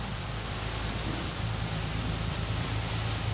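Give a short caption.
Fishing boat's engine droning steadily while under way, with a constant rush of wind and water.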